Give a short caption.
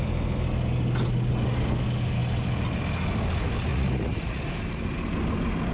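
John Deere loader tractor's engine running at a steady pace, heard from inside the cab, with a couple of faint clicks along the way.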